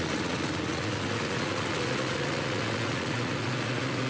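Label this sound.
truck engine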